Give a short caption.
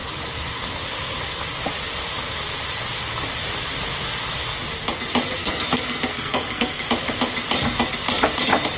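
Shankarpali dough pieces sizzling steadily in hot oil in a steel kadai.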